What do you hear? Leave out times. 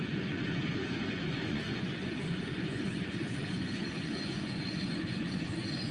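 Long goods train of open box wagons rolling past, its wheels rumbling and clattering steadily on the rails.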